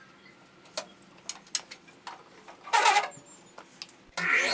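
A few light clicks and taps of small wooden blocks being handled on a table saw's cast-iron top, then near the end the table saw motor switches on and spins up, its pitch rising to a steady running hum and whine.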